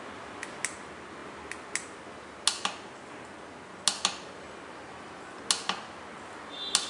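Sharp plastic clicks, mostly in pairs about a fifth of a second apart, about six pairs in all, as the buttons of a small 433 MHz key-fob remote are pressed to switch an LED bulb in a remote-control lamp holder. A short high tone comes with the clicks about six and a half seconds in.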